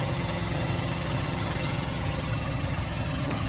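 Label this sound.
truck engine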